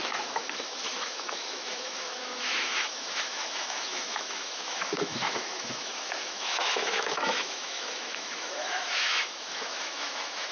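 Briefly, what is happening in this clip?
A long thin wooden rolling pin rolling noodle dough on a floured wooden board: soft swishes that come and go with each stroke, and now and then a sharp click of the pin on the board.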